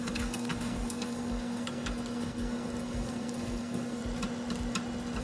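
Butter sizzling, with frequent sharp pops, as it melts in a saucepan while being stirred with a silicone whisk. A steady low hum runs underneath.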